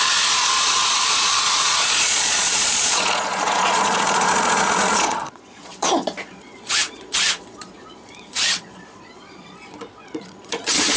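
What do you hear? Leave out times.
Electric drill spinning a hole saw as it cuts through plywood.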